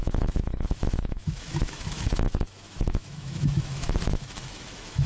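A man drinking from a steel tumbler close to a microphone: an irregular string of low thumps and clicks from swallowing and the metal cup being handled.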